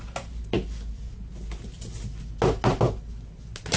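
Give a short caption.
Trading cards and plastic card sleeves being handled on a table: a few soft clicks.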